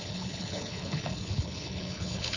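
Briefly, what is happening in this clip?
Light handling of a multimeter and its test probes over a powered circuit board.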